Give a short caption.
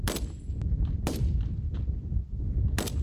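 Rifle fire on a firing range: five sharp single shots at uneven intervals, with fainter shots further off in between, over a steady low rumble.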